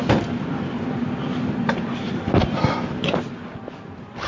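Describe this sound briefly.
Irregular sharp knocks and clicks over a low steady hum, like a phone being handled and carried about.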